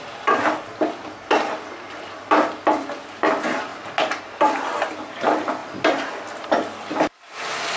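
Spatula scraping and stirring ridge gourd pieces in poppy-seed paste in a non-stick kadai, about one stroke a second, over a low sizzle of frying on high flame. The sound drops out briefly near the end, then the sizzle resumes.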